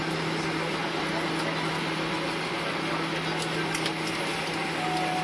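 Steady cabin noise inside a Boeing 737-800 taxiing slowly on the apron: its engines at idle and the air-conditioning hiss, with a low steady hum under it. A sharp click comes about a third of half a second in, and fainter clicks follow near the end.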